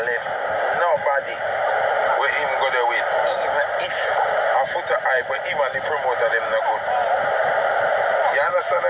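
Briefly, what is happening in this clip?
A man talking without pause, his voice thin and tinny, with almost no low end.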